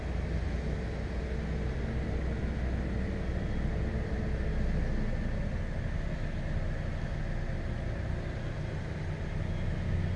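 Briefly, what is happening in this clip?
Pickup truck engine idling with a steady low hum.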